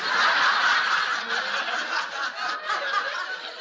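Audience laughing. The laughter breaks out at once, is loudest in the first second and slowly dies down.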